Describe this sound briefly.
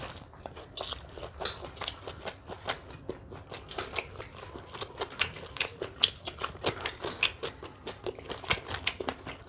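A person eating close to the microphone: chewing with many short, sharp crunches and mouth clicks, one after another.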